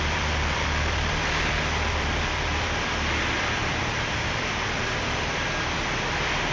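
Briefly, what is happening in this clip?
Diesel engine of a semi tractor pulling a heavy multi-axle lowboy trailer, a loud, steady low drone as the rig rolls slowly past.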